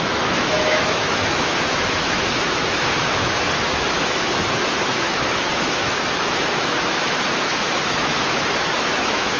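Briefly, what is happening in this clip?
Heavy rain falling in a steady, dense hiss.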